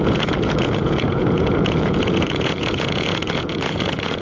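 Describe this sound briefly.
Wind rushing and buffeting over the camera microphone, loud and steady, as from riding a bicycle fast downhill.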